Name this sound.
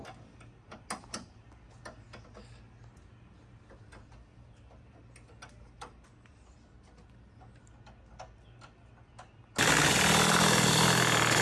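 drill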